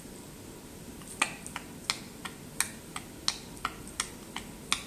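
Quick, even ticking like a clock, about three sharp ticks a second, starting about a second in, with some ticks louder than others.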